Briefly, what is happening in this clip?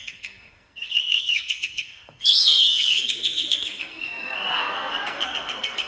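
A clown imitating birdsong with his own mouth: chirping, warbling trills and whistled glides up and down in pitch, in phrases broken by short pauses.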